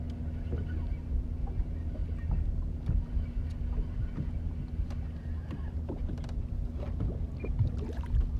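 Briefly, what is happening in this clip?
Boat engine idling with a steady low hum.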